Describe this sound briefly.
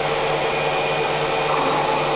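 CNC-converted Acra 9x42 milling machine running: a steady motor whine with a higher tone above a constant hum.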